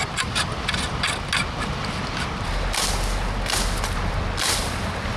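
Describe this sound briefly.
A telescopic pole being extended. First a run of light clicks.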